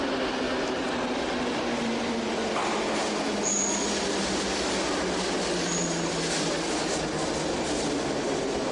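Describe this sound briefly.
A metro train running into the station and braking to a stop: the motor whine falls steadily in pitch as it slows, over the rumble of wheels on rail.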